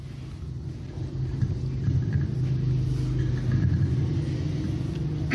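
A steady low rumble, with a brief voice near the end.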